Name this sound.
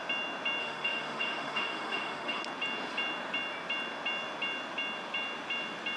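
crossing bell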